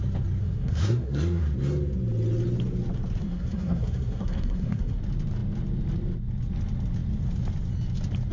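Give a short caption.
Honda CRX with an H22 2.2-litre VTEC four-cylinder, naturally aspirated, accelerating flat out down a drag strip. Its engine note climbs and falls back at each upshift.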